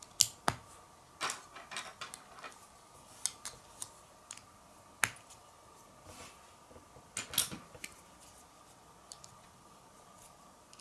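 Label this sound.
plastic toy pieces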